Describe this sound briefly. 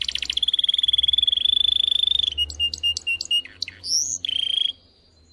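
Canary singing.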